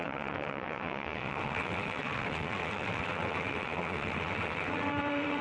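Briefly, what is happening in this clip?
Passenger train running at speed, heard from a carriage window.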